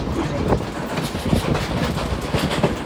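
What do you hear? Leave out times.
A passenger coach of a steam-hauled train running along the track.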